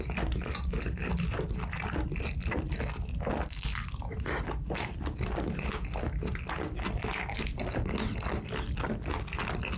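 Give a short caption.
A person chewing and biting food close to the microphone, with a steady run of small sharp wet mouth clicks.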